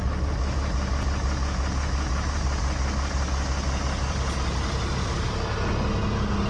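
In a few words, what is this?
truck engine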